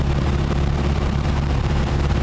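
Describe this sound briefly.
Cessna 172's single piston engine and propeller droning steadily in flight, heard from inside the cabin, over a steady rush of air noise.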